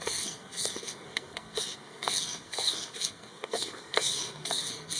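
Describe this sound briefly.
Radio-controlled scale crawler truck creeping over gravel: its small electric drive motor whines in short bursts that glide up and down in pitch as the throttle is blipped.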